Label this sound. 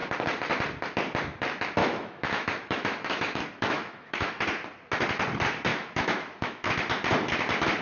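firecrackers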